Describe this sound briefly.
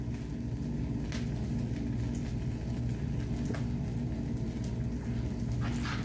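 Steady sizzling hiss of food cooking on a hot griddle, over a low steady hum, with a few faint clicks.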